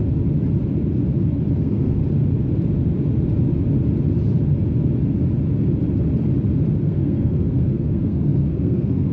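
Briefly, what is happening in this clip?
Boeing 737-800's CFM56-7B jet engines at takeoff thrust, heard inside the cabin over the wing.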